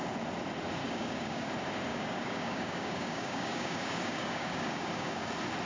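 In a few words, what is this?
truck engine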